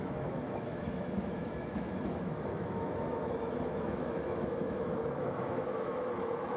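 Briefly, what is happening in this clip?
A train of LNER Mark 4 passenger coaches running past along the platform, steel wheels on the rails, with some clickety-clack.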